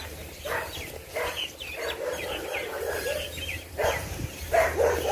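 Dogs barking in a string of short calls, one every half second or so.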